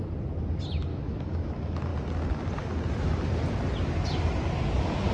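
A few short, high bird chirps scattered through, over a steady background hiss and low hum.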